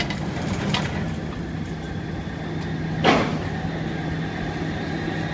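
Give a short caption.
Electric drive of a home-built powered greenhouse cart humming steadily as the cart runs along the pipe rails.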